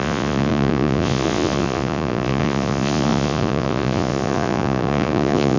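Steady mechanical background rumble with a constant low hum and no distinct events.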